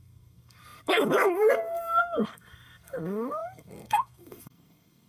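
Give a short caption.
Pug puppy making high, whiny yelping cries.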